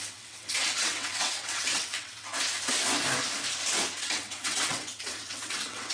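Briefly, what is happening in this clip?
Plastic packaging rustling and crinkling as a parcel is unwrapped by hand, in uneven crackles with short pauses between.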